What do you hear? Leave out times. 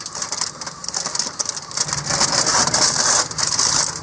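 Aluminium foil crinkling and crackling as it is pulled off a roasting tray, in many sharp irregular crackles.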